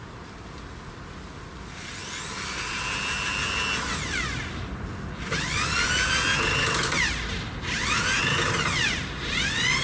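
An electric drill-driver driving wood screws into the shed boards, in four runs, its motor whine rising as each starts and falling away as it stops.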